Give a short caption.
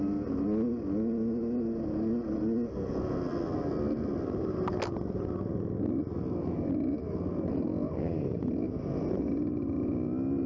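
Dirt bike engine heard up close from a camera mounted on the bike, revving up and down continuously as it is ridden along a dirt trail.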